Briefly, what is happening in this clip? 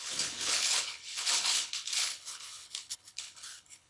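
Cardboard sheets and paper cut-out templates being handled and shifted.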